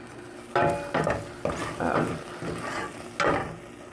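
A wooden spoon stirring and mashing thick oatmeal in a stainless steel saucepan: soft scraping with a few sharp knocks against the pot, the loudest just under a second in and again about three and a half seconds in.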